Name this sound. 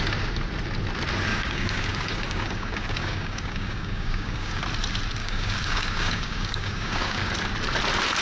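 rain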